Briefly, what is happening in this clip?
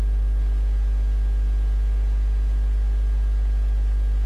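Steady low electrical hum, with faint steady higher tones over it. It does not change.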